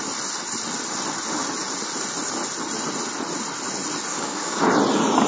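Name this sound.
welding torch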